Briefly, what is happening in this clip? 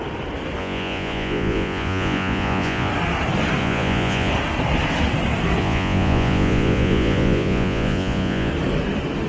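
Steady rushing and splashing of a small mountain waterfall and stream cascading over granite boulders.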